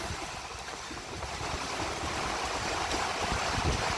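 Storm wind blowing as a steady rushing noise, with gusts buffeting the microphone in irregular low rumbles.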